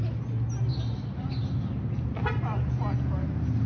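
Street traffic noise dominated by a steady low hum of an idling motor vehicle engine, with a faint voice briefly about two and a half seconds in.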